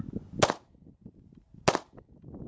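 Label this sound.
rifle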